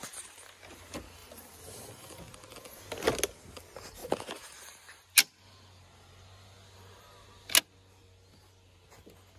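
Jeep JL soft-top frame being handled: knocking in the first half, then two sharp clicks of its metal frame hardware about two seconds apart, over a steady low hum.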